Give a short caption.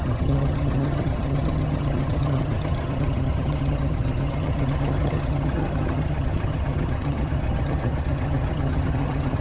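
Light aircraft's piston engine running steadily: an even, low drone.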